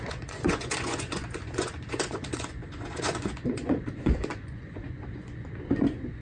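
Scattered, irregular light clicks and rustles of a small plastic item being fiddled with in a child's hands.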